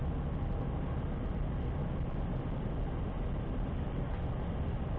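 Steady loud rushing noise with a deep rumble on the flight deck of an Airbus A320 on final approach: airflow and engine noise.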